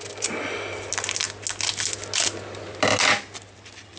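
Trading cards being flipped through by hand, sliding and snapping against one another in a series of short sharp clicks, the loudest about three seconds in, with a soft rustle of card stock between them.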